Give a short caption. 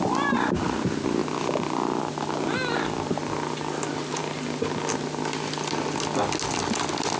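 A kitten's claws on a sisal scratching post.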